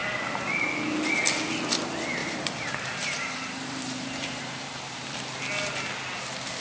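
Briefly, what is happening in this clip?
Red fox cubs giving short, high, wavering whining calls at irregular intervals, with scattered sharp clicks and crackles.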